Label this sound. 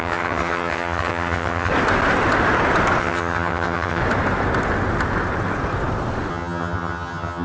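applause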